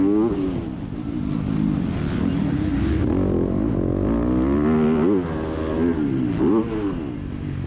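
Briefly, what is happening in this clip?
Yamaha YZ250F four-stroke motocross engine heard from on the bike at racing speed, its pitch rising and falling over and over as the rider opens and shuts the throttle and shifts through the gears, with wind and dirt rush underneath.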